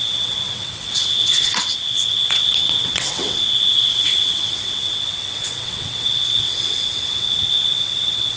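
Crickets chirping in a continuous high trill that swells and fades, with a few faint clicks and taps between about one and a half and three and a half seconds in.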